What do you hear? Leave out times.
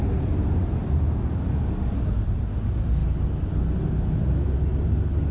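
Ottobock B500 electric wheelchair rolling along a paved path: a steady low rumble from its tyres and drive.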